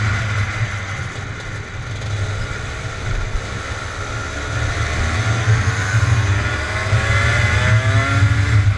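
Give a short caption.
Rotax Max Junior 125 cc two-stroke kart engine heard from on board, revving up on the straights and dropping back into the corners, over and over.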